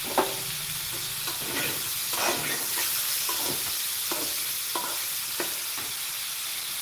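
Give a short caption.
Boiled jackfruit pieces sizzling steadily in hot mustard oil in a metal kadhai.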